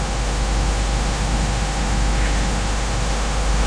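Steady hiss of recording background noise with a faint underlying hum, unchanging in level, in a pause between spoken phrases.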